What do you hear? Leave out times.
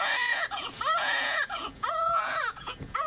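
Newborn baby crying.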